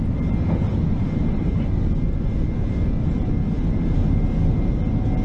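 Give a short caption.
Cabin noise inside a Boeing 747-400 climbing just after takeoff: a steady, loud low rumble of engines and rushing air.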